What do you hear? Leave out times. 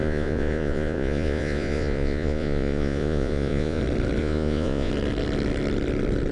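Motorcycle engine running at road speed, its revs dropping and picking up again several times as the throttle is eased and reopened.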